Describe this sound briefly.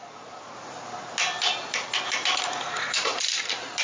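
Ratcheting torque wrench tightening bolts on an engine's rocker arm assembly.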